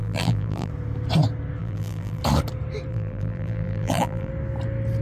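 A few short, sharp cough-like sounds, four in all, the loudest about one and a half seconds in, over a steady low hum.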